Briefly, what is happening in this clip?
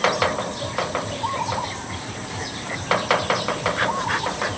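Birds calling.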